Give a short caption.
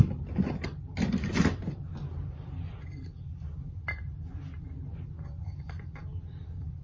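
Toy train track pieces being handled.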